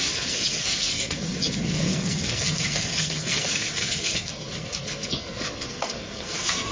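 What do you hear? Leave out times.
Water from a garden hose spraying and pattering onto plants and wet floor tiles, a steady hiss with many small drips and splashes.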